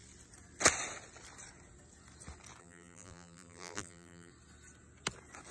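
Sharp knocks from a hand tool and shingles on an asphalt-shingle roof, the loudest about half a second in and a few lighter ones spread out after it, with the scrape and rustle of a shingle being handled near the start and end.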